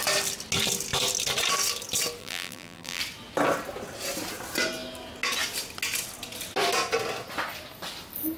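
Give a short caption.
Stainless steel tongs clattering and scraping against a stainless steel colander in quick, irregular knocks, with a few short metallic rings, as fried garlic is scraped out onto a plate.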